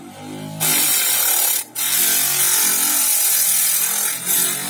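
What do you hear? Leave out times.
Homemade grinder, a thin abrasive disc on a small electric motor, grinding a hand-held workpiece with a loud gritty hiss.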